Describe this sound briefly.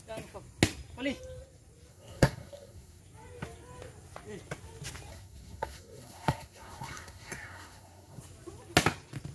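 Sharp smacks of a plastic volleyball being struck.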